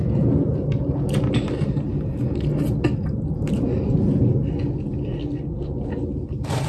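A person chewing a large mouthful of Subway sub sandwich (soft bread roll, lettuce, meats, sauce) close to the microphone, with wet mouth clicks and smacks. A short burst of broader noise comes near the end.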